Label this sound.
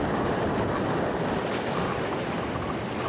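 ocean surf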